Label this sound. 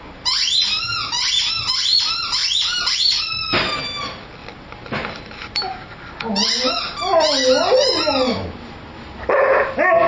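squeaky toy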